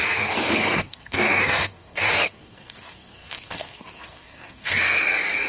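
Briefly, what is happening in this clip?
Aerosol can of turf marking paint spraying in hissing bursts.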